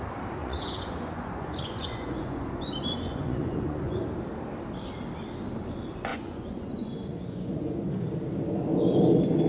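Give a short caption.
Garden birds chirping and singing, many short calls throughout.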